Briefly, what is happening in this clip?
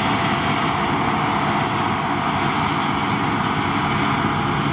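Claas Lexion 670 Montana combine harvester working in oats, cutting, threshing and spreading straw. Its engine and machinery run at a steady, unbroken drone throughout.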